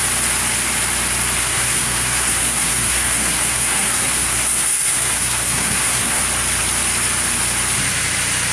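Steady low hum of an idling engine or machinery under a constant hiss, with a brief higher hiss a little over four seconds in.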